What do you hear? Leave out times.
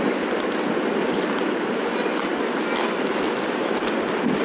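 Plastic courier mailer bag crinkling and rustling in the hands as it is handled and opened, with many short crackles.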